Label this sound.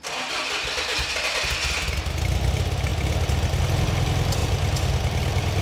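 car exhaust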